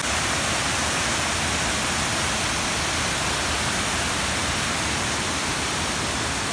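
Multi-tiered waterfall cascading over rock ledges into a pool: a steady rushing of water.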